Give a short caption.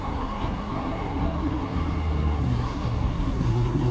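Steady rumble of vehicle noise that slowly grows louder.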